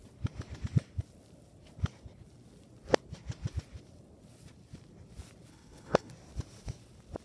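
Bubbles of a silicone pop-it fidget toy popping under a fingertip: about a dozen soft, irregularly spaced pops, the sharpest ones about three and six seconds in.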